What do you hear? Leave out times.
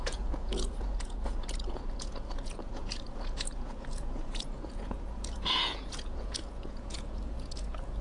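Close-miked mouth sounds of eating raw shrimp in chili sauce: chewing and biting, with many small sharp clicks and a few longer, louder bites spread through, over a steady low hum.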